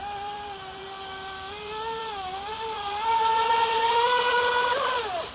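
Feilun FT011 RC speedboat's brushless electric motor whining at speed in the distance on a 4S LiPo. The pitch wavers, climbs and grows louder in the second half, then drops and fades just before the end.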